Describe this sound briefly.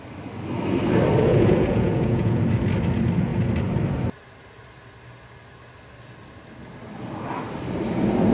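F/A-18 jet engines at full power during successive catapult launches, heard from inside the enclosed catapult control station.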